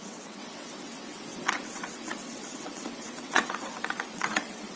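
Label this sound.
plastic tray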